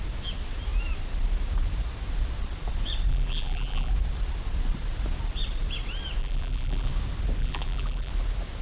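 Steady low wind rumble on the microphone, over which a bird calls three times, each call a quick group of about three short rising-and-falling chirps. A single sharp click near the end.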